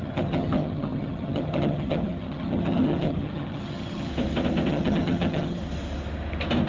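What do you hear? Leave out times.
Diesel shunting locomotive running steadily as it hauls a freight wagon slowly along the track, with a low engine hum.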